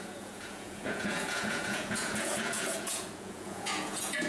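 Metal spatula scraping and turning cooked biryani rice in a large aluminium pot, in a run of short strokes between about one and three seconds in and a few more near the end.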